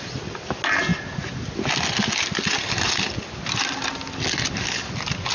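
Plastic packets crinkling and rustling as they are handled and dropped into an aluminium basin, with a sharp knock on the basin about half a second in followed by a string of short crackles.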